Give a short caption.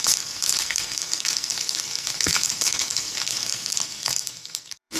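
Vermicelli cutlets shallow-frying in oil in a nonstick pan.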